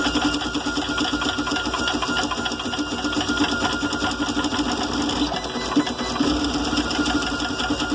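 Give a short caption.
High-speed 3D printer running at 400 mm/s with 16 m/s² acceleration: its stepper motors give a rapid stuttering buzz and a pitched whine as the print head darts back and forth in constant quick direction changes.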